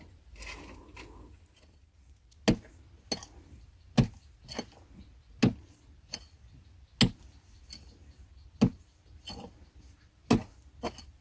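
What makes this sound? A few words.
chopping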